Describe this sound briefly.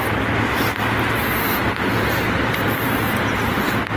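Loud, steady road traffic noise with several vehicles passing by one after another.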